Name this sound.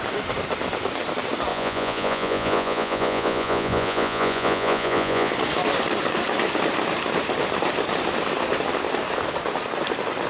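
hoofbeats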